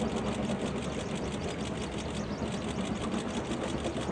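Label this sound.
steam whistle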